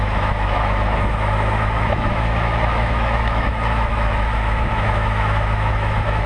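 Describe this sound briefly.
Steady engine drone of a motorcycle riding right alongside, over constant wind and road rush from a racing bicycle moving at speed. The engine's low note shifts in pitch a few times as it changes speed.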